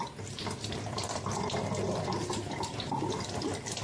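Kitchen tap running a steady stream of water into the sink, now run warm to lukewarm, with a few light clicks.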